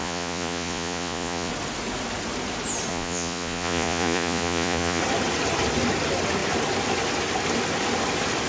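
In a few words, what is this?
running water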